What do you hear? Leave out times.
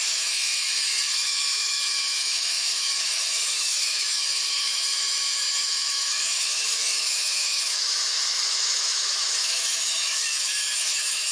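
Angle grinder switched on and cutting into the high-carbon steel of an old metalworking file held in a vise: a loud, steady high whine over a harsh grinding hiss as the disc bites the steel.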